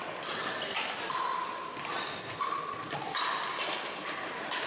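Irregular sharp pops and thuds of pickleball paddles hitting plastic balls, with the ball bouncing on the court, ringing on in a large gym.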